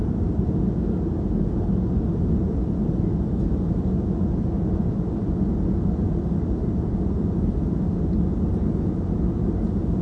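Steady low rumble of jet airliner cabin noise, engine and airflow heard from a window seat during the climb after takeoff.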